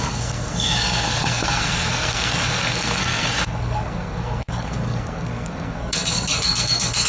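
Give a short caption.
Cooking sounds in a non-stick frying pan: a wooden spoon stirring.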